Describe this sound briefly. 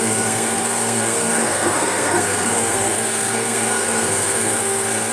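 Shark upright vacuum cleaner switched on and run steadily over a rug, its motor giving a loud whirring hiss.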